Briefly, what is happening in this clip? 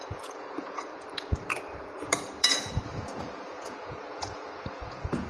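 Eating boiled mussels with rice: scattered light clicks and clinks of mussel shells and of a spoon on a plate.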